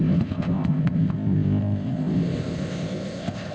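Mitsubishi Lancer Evolution rally car engine running hard under load as the car passes on a gravel special stage, its note rising and falling. There are several sharp cracks about half a second in.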